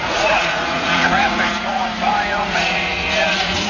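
Four-cylinder dash-series race cars running on the track under caution, a steady engine sound with voices over it.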